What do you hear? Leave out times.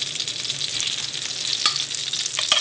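Par-boiled potatoes sizzling in hot beef dripping in a metal roasting tin.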